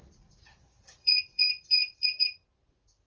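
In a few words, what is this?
DVR buzzer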